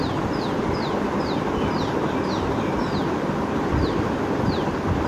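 A small bird chirping over and over, short high notes that fall in pitch, about two a second with a brief pause in the middle, over a steady rushing noise.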